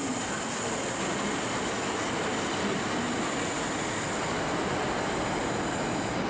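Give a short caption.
GWR Class 150 Sprinter diesel multiple unit pulling into the platform, its engines and wheels running steadily past at close range.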